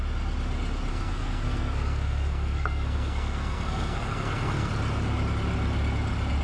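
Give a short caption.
Massey Ferguson 86 combine harvester's diesel engine running with a steady deep hum.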